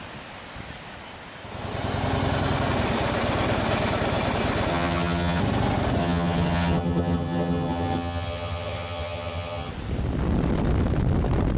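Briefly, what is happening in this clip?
Motorcycles running, with heavy wind rushing over the microphone while riding, in loud stretches broken by short quieter gaps.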